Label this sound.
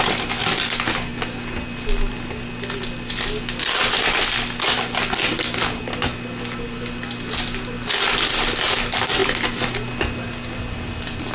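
card pack wrapper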